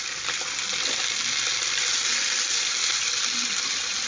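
Chicken breasts sizzling in a frying pan on the heat: a steady hiss with faint scattered crackles.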